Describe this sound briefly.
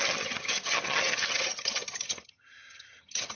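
Hard plastic toy figures clattering and rattling against each other and the sides of a plastic storage bin as a hand rummages through them. The clatter comes in two long spells.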